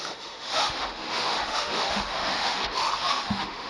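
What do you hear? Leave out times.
Dry leaf litter crunching and rustling, with rubbing and scraping, as a person crawls through a small cave entrance.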